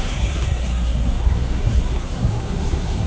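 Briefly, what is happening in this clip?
Off-road SUV driving along a dirt track towards the microphone.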